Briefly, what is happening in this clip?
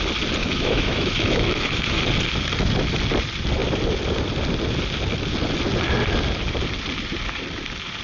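Wind buffeting the microphone on a moving bicycle, with the crackle and rumble of its tyres rolling over the trail surface.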